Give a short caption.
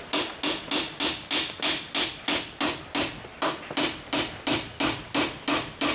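Hammer nailing the joints of a wooden cupboard frame.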